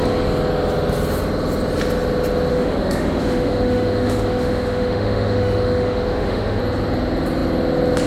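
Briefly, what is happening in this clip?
Steady low mechanical hum with a few held tones and a few faint clicks.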